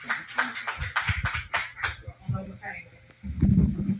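Indistinct voices and room noise from a meeting recording, fading to a brief lull late on.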